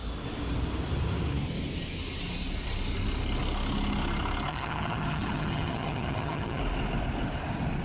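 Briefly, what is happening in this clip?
City bus driving past close by over steady street-traffic noise.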